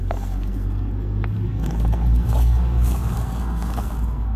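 Hands crumbling kinetic sand and handling a plastic toy fire truck: scattered small clicks and crackles over a steady low rumble that swells about halfway through.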